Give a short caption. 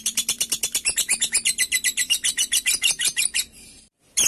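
Lovebird ngekek: a long, fast, high-pitched chattering trill.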